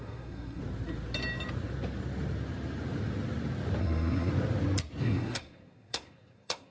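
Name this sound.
hammer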